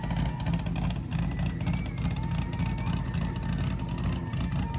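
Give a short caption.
Engine of a lifted Toyota Land Cruiser 40-series pickup rock crawler running with a loud, low, steady rumble as the truck pulls away slowly.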